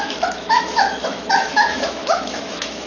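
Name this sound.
puppy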